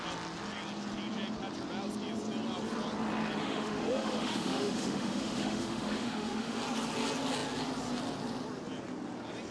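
A pack of SST modified race cars running at speed around the oval, their engines a steady massed drone. It swells loudest about halfway through as cars pass along the near straight, then eases slightly.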